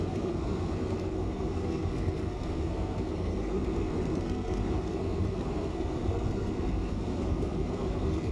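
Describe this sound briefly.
Steady cabin noise inside a Boeing 747-400 taxiing after landing: a low rumble from the engines at taxi power and from the airframe rolling along the taxiway, with a few faint clicks.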